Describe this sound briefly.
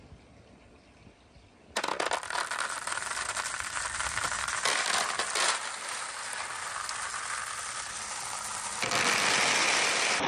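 Hundreds of glass marbles rolling and clattering down a perforated board slope between wooden rails, clinking against one another and the board in a continuous rattle.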